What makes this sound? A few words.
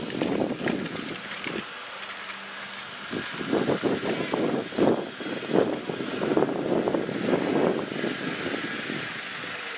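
toy tractor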